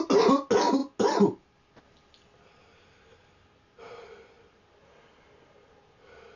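A man coughing hard four times in quick succession, clearing a throat burnt by a chilli-extract hot sauce, followed by a quieter breath about four seconds in.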